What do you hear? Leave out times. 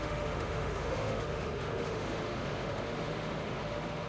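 Small go-kart engines running at low speed as the karts roll slowly through the pits, a steady drone that slowly fades out.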